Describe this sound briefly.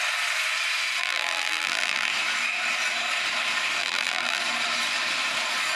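Steady, dense crowd din in a packed basketball hall during live play.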